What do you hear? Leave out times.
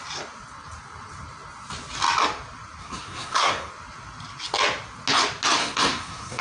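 Kitchen knife cutting tomatoes on a plastic chopping board.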